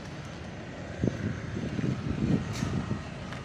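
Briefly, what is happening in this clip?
Power soft top of a Volkswagen Beetle Cabriolet opening and folding down.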